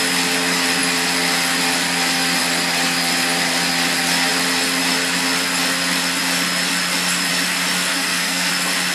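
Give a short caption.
Bicycle spinning on a roller trainer: a steady mechanical whirring drone with a faint high whine, holding the same pitch throughout.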